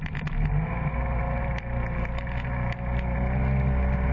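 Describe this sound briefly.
Kawasaki SX-R 800 stand-up jet ski's two-stroke twin engine running hard over the rush of water.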